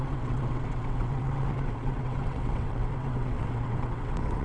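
Honda Gold Wing's flat-six engine running steadily while riding, a constant low hum over wind and road noise; the hum eases briefly near the end.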